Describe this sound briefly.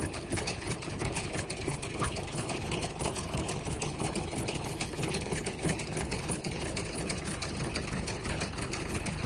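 Tractor engine running steadily while a Fahr self-loading hay wagon's pickup and feed mechanism clatter rapidly, taking in hay from the windrow.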